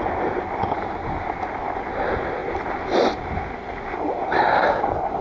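Northrock XC00 fat bike's wide tyres rolling and crunching steadily over a snow-covered sidewalk. Two short, louder breaths come from the rider about two and a half and about four seconds in.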